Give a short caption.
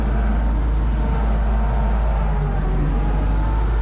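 Universal U650 tractor's diesel engine running steadily under load, heard from inside the cab, mixed with the clatter of a tractor-drawn Zmaj Zemun 223 corn picker working.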